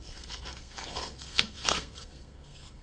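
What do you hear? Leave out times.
Hand float rasping and scraping over fresh earth-and-lime fibre plaster (calfitice) in repeated, irregular strokes while the surface is floated.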